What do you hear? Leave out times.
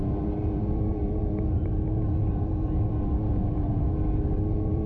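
ATV engine running at a steady cruising pitch with small wobbles, over a heavy low rumble.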